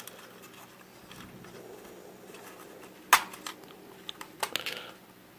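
Plastic case and circuit board of a Chinese MF47 analogue multimeter being handled and unclipped by hand: faint rubbing with a sharp plastic click a little past halfway, then a quick run of smaller clicks about a second later.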